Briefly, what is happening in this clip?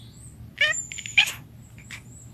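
Scottish Fold kitten chattering at birds: a long run of quick clicking, chirping chatters.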